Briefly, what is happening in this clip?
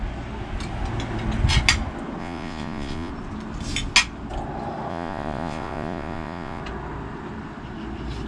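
Steady low outdoor rumble with a few sharp clicks and clinks of plates and cutlery as people eat at a table.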